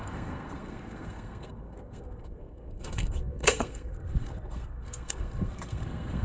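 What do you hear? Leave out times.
Wind rumbling on the microphone.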